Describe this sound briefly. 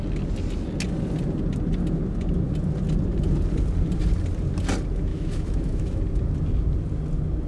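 Car driving slowly, a steady low rumble of engine and tyres on the road.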